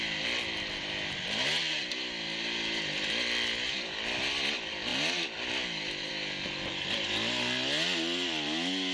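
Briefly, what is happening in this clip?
Dirt bike engine revving up and falling back over and over as it is ridden, pitch climbing and dropping with each throttle change and shift, with steady wind rush on the onboard microphone.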